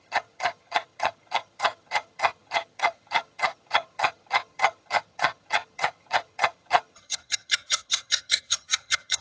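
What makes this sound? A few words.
clock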